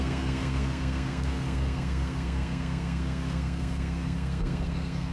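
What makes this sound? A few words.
car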